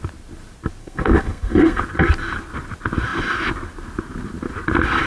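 Footsteps knocking on wooden jetty planks, an uneven series of dull thuds, with patches of hiss between the steps.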